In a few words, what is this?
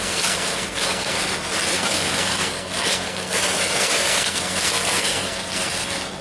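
plastic bag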